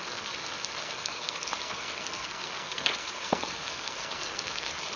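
Chicken gravy sizzling and bubbling steadily in a pot on high heat as it reduces, with a couple of faint taps about three seconds in.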